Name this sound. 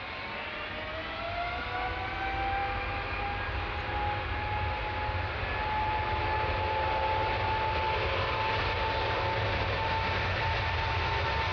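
jet engine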